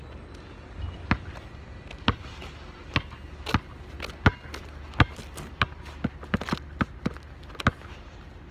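Basketball bouncing on asphalt: a string of sharp bounces at uneven spacing, the loudest near the middle.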